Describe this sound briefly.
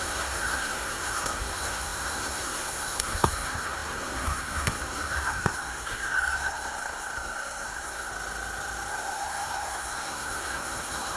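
Onboard sound of a 270cc rental kart's engine running at speed, its pitch rising and falling through the corners, with a few sharp knocks.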